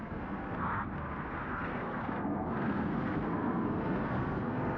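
Choppy surf and whitewater rushing and splashing close to the water's surface as a surfer paddles through broken waves, a steady dense rush with a low rumble.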